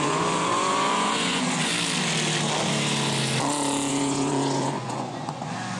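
2000cc stock car cross race cars running hard past the track edge, several engines at once, their pitch rising and falling with throttle and gear changes. The sound eases off briefly about five seconds in.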